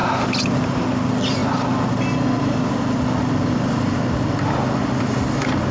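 Motor vehicle engine idling with a steady low hum, with a couple of brief clicks.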